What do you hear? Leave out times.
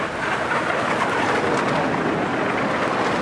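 Cars rolling past close by on an indoor show track.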